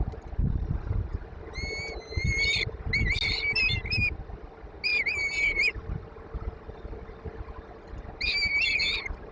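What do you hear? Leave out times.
Peregrine falcon nestlings giving food-begging calls during a feeding.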